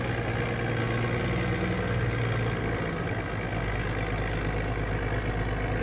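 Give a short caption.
Loaded river cargo barge's diesel engine running steadily as the barge pulls away from the landing.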